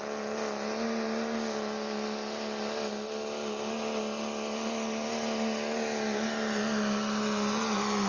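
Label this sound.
diesel truck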